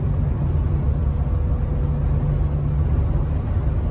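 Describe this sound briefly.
1980 MCI MC9 coach driving at highway speed, heard from inside the cab: a steady diesel engine drone mixed with road and wind noise.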